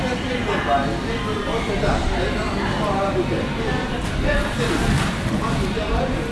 Mahane Yehuda St, Jerusalem, Israel - Iraqi Market at Machane Yehuda, Jerusalem
Iraqi Market at Machane Yehuda, Jerusalem, closing market time, night time.